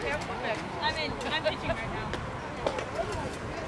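Several voices of players and spectators talking and calling out over one another, many of them high-pitched, with a few light clicks.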